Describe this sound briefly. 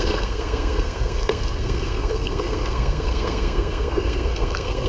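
Sea water lapping and washing against breakwater rocks, a steady low wash with rumble in the lows.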